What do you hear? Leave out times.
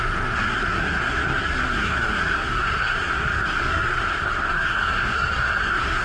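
Honda CB1000R motorcycle's inline-four engine running at road speed under loud wind rush on the microphone.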